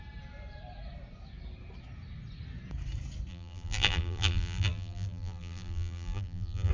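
Steel bar stock clinking and knocking as it is handled and set down on a concrete floor, with a few sharp metal clinks about four to five seconds in and another near the end, over a low rumble.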